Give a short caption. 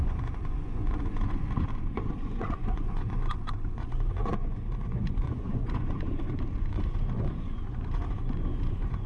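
Bicycle riding over brick pavers, with a loud, steady wind rumble on the microphone and scattered knocks and rattles from the tyres and bike on the paving.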